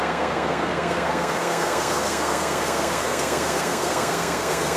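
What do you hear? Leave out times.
Overhead shower pipes spraying water down onto a rack of cooked sausages, the cooling shower after cooking.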